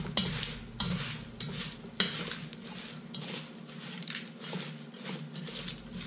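Salad being stirred in a stainless steel mixing bowl: a utensil knocks, clinks and scrapes irregularly against the metal, with one sharper knock near the middle.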